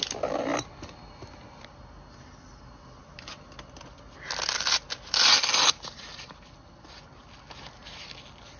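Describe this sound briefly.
Daikin split-system outdoor unit running steadily, heaps quieter now that it has been repaired.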